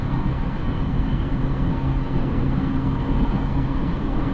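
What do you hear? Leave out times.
Interior running sound of a JR East 701-series electric train (Mitsubishi IGBT-VVVF inverter, MT65 AC traction motors) cruising at about 90 km/h: steady motor and inverter hum over wheel-on-rail rumble.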